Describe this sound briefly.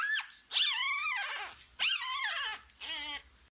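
Newborn puppy crying.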